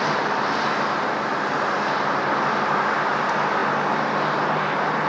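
Steady wash of distant road traffic: an even hiss with a faint low hum underneath, no single vehicle standing out.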